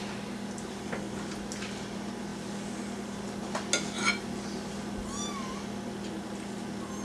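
A knife and spoon clink and scrape against a sour-cream tub and a plate, loudest in a quick cluster about four seconds in, over a steady hum. A little after five seconds there is a short wavering high-pitched cry, with a fainter one near the end.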